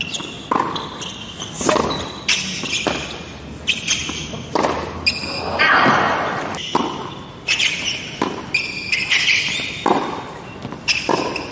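Tennis rally on a hard court: racket strikes on the ball and ball bounces, about one sharp hit every second or so, with short high-pitched squeaks after several of the hits.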